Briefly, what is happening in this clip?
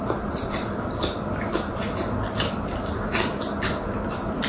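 Close-miked mouth sounds of chewing soft food.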